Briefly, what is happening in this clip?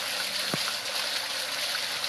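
Small garden-pond waterfall splashing over stacked rocks into the pond, a steady trickling flow with brief high plinks now and then.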